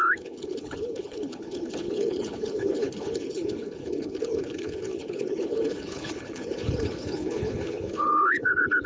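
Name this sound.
whistling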